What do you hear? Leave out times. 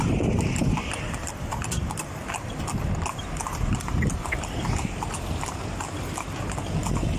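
Hooves of two carriage horses clip-clopping at a steady trot on an asphalt street.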